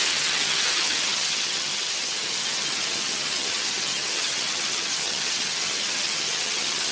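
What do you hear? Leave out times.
Waterfall pouring into a plunge pool.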